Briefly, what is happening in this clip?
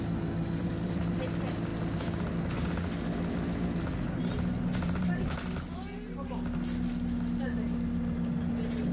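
Bus diesel engine and drivetrain heard from inside the passenger saloon while driving, a steady drone whose pitch shifts with road speed and gear.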